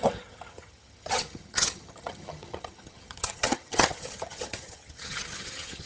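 A cardboard hobby box of 2018 Bowman Chrome baseball cards being handled: scattered sharp taps and scrapes as it is gripped and turned, then about a second of tearing near the end as it is torn open.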